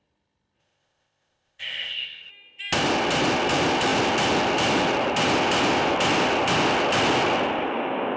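Pistols firing on an indoor range: about a dozen shots at two to three a second, each one ringing on in heavy reverberation so the shots run together. A short tonal start signal sounds just before the first shot, after a couple of seconds of near silence.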